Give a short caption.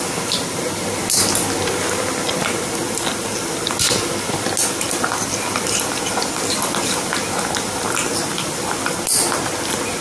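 Metal lever nail clipper cutting a baby monkey's fingernails.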